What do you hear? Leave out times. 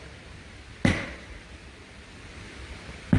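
Three sharp blows struck at the trunk of an ash tree being felled, each with a short ringing tail.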